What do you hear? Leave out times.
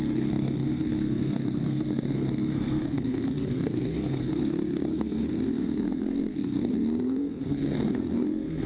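Enduro dirt bike's engine, an orange KTM, running hard on a rough trail, its revs rising and falling over and over as the throttle is worked.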